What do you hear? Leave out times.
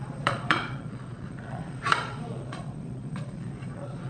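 A kitchen knife cutting through a chilled pound cake layered with cream cheese, its blade knocking and clinking against the ceramic plate in a handful of sharp, separate clicks.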